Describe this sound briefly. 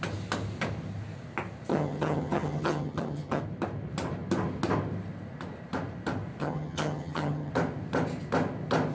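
Meat cleaver chopping through a carcass's backbone and ribs.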